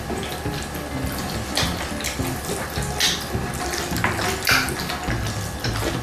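Chopsticks mixing sauce-coated jjajangmyeon noodles in a wide dish: wet, sticky squelching with a few sharp clicks, the loudest about four and a half seconds in.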